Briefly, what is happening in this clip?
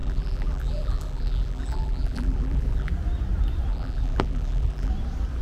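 Songbirds singing in quick runs of short, repeated high notes, with a few sharp taps of dripping rain.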